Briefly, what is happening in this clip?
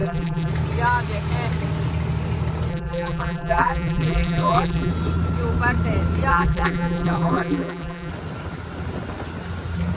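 The engine of a chingchi motorcycle rickshaw running steadily, heard from the passenger seat.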